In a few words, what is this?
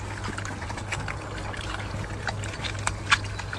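pig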